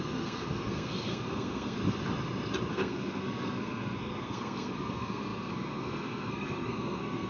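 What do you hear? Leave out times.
Matador Shantui ME210 C-1 hydraulic excavator's diesel engine running steadily while it digs mud, with a few sharp knocks.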